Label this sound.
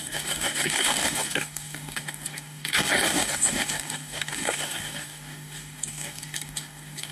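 bird wings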